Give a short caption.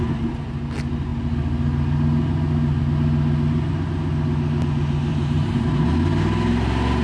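2007 Chevrolet Monte Carlo SS 5.3-litre V8 through its stock dual exhaust, idling.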